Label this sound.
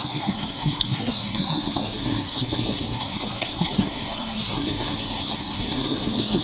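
RC car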